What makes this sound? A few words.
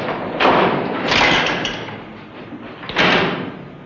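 impacts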